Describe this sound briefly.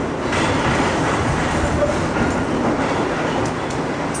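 R62A subway car running through a tunnel, heard from inside the car: a steady loud rumble of steel wheels on the rails.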